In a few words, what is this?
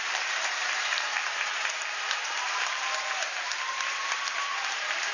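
crowd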